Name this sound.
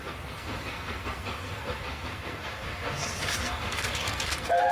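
steam whistle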